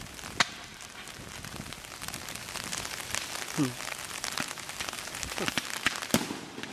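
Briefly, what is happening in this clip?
Aerial fireworks being set off.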